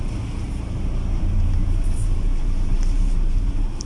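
Low, steady rumble of a moving car heard from inside the cabin, engine and road noise together. It grows louder about a second in and eases off near the end.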